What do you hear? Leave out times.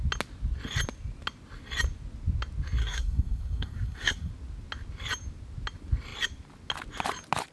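Knife blade scraping and shaving a thin wooden branch in repeated strokes.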